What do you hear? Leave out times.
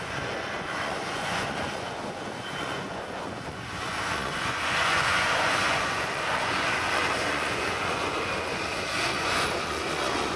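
Airliner jet engines running at taxi thrust: a steady rumble with a whine, from the Airbus A330-243's Rolls-Royce Trent 700 engines as it moves away.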